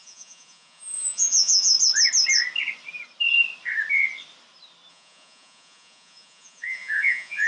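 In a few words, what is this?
bird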